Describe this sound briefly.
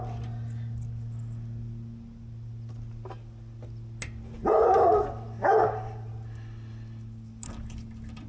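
A dog barking: a single bark.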